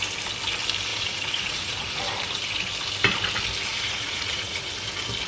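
Hot oil sizzling in a frying pan around fried blue whiting, the hob already switched off, while the fish are lifted out with metal tongs. Small clicks run through it, with one sharp click about three seconds in.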